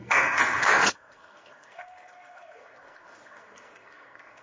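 Audience applauding briefly; the clapping cuts off suddenly about a second in, leaving near silence with a faint hiss.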